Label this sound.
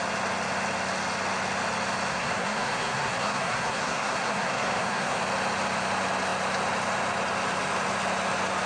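tractor engine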